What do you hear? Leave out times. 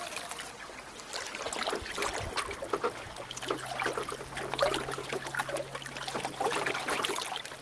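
Lake water lapping and trickling against rocks at the shore, a busy, irregular patter of small splashes.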